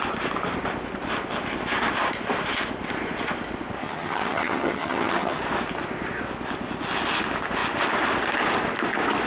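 A chihuahua–whippet mix dog pawing at, digging into and tugging a nylon messenger bag: fabric rustling and claws scratching in irregular flurries, busiest around the middle and again near the end.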